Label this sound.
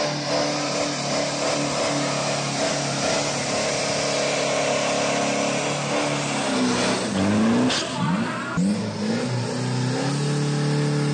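truck engine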